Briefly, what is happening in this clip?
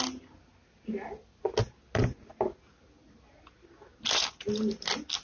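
Plastic Lego bricks clicking and rattling as pieces are handled and pressed onto a build. The sharp clicks are scattered.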